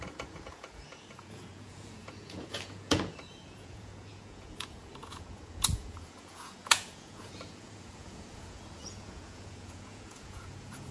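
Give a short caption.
A handful of sharp clicks and knocks, four of them louder than the rest, over a faint steady low hum.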